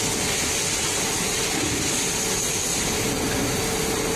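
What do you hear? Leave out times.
Steady, loud rushing hiss of a high-pressure jet from a hand-held lance blasting a red-hot steel forging blank, with a steady machine hum beneath it.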